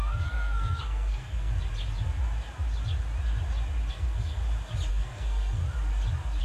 Tempelhofer Feld, Berlin, Deutschland - summer evening, soundsystems
one of my favourite places on Tempelhof revisited on a summer weekend evening. distant hum of thausands of people in the park, deep frequencies of a sound system all over the place.
(SD702, Audio Technica BP4025)